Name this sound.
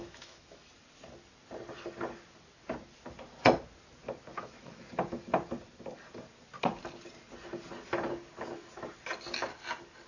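blowtorch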